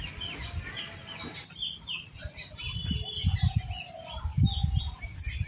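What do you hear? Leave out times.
Birds chirping.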